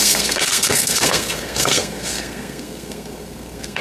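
Rustling and crinkling of a brown paper envelope being handled, in several short bursts during the first two seconds, then quieter, with a single sharp click near the end.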